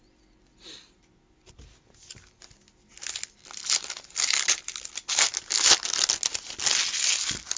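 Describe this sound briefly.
Foil wrappers of 2018 Bowman baseball card packs crinkling and tearing as the packs are opened and the cards handled, in repeated bursts.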